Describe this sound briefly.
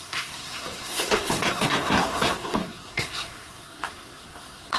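A metal spoon stirring baked beans and curry in a frying pan, scraping and clicking against the pan.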